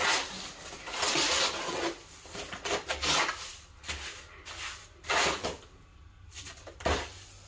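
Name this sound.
trowel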